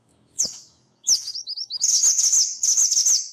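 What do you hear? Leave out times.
Minivet (Pericrocotus) calling.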